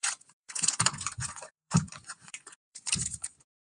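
Foil trading-card packs being handled: a sudden rustle, then clusters of light clicks and crinkles as packs are shuffled and one is picked up and its wrapper seal pulled at.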